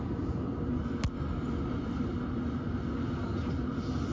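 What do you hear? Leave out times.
Steady hum inside a standing London Underground District line train carriage.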